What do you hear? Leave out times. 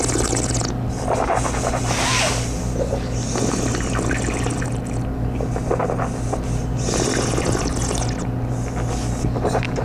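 A mouthful of red wine being tasted: several hissing slurps of air drawn through the wine over the tongue, with swishing in between.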